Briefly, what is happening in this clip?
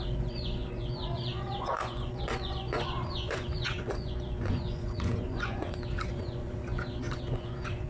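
Birds chirping in the background, a fast run of short high notes, mixed with close eating sounds.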